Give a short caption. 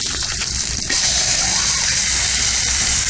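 Stingray sizzling in hot coconut oil on a small iron tawa over a wood fire, with a steady frying hiss as it is flipped and pressed with a metal spatula.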